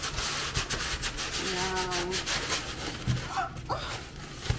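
Cardboard box being pulled open by hand: the flaps scrape and tear in a dense rustling stretch, followed by a couple of dull knocks.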